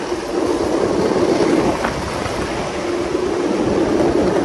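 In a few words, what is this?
longboard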